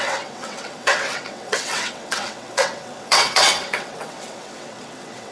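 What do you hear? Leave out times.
Kitchen dishes and utensils clinking and clattering.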